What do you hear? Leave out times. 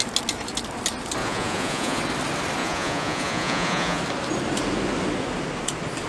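Road traffic passing, its noise swelling and fading in long waves, with many short sharp clicks on top.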